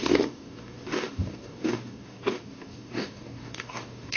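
A mouthful of Reese's Puffs cereal being bitten off a spoon and chewed, close to the mouth: one louder bite just after the start, then regular chews about every two-thirds of a second.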